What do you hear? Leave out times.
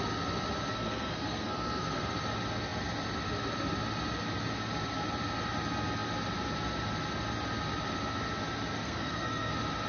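Mikron UCP 800 Duro 5-axis machining center running with its rotary table turning slowly: a steady machine hum with a constant high whine and a low drone, unchanging throughout.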